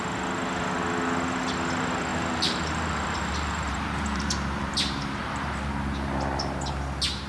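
Excavator's diesel engine running steadily, with short high chirps every two to three seconds over it.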